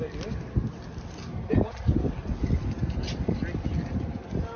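Handling noise from a handheld camera being moved about: an uneven low rumble with scattered knocks and clicks. Faint voices come in near the end.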